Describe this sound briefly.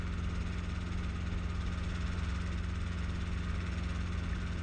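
Light helicopter in flight, heard from inside the cabin: a steady drone of engine and rotors with a strong deep hum.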